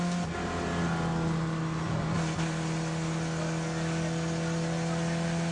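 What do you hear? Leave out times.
Rally car engine heard from inside the cabin, held at high revs under load with its note slowly climbing.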